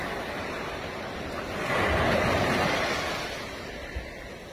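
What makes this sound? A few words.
ocean waves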